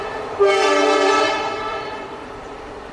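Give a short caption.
Horn of twin ALCo WDG3A diesel locomotives running light, sounded in three blasts.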